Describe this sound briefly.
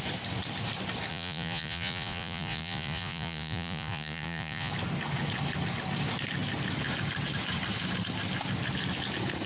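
A dog eating soupy rice and cooked vegetables from a stainless steel bowl: wet lapping and smacking, a rapid run of small liquid clicks over a steady low hum.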